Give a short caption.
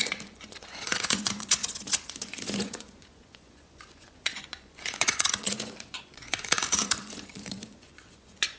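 Utility-knife blade scraping thin curls off a hard, dry bar of soap: crisp, crunchy crackling strokes in quick runs.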